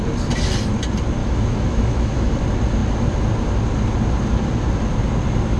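Steady cockpit noise of a Boeing 737-800 on a low approach with landing gear down and flaps at 40: a dense low rumble of airflow and engines. Two short bursts of hiss, about half a second in and near the end.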